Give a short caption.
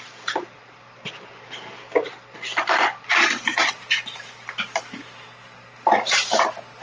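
Cardboard trading-card box and its plastic wrapping being handled and opened: irregular crinkling, rustling and light taps.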